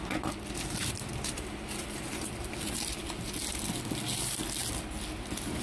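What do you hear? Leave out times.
Cardboard box and paper being handled during an unboxing: irregular crinkling, scraping and sharp taps.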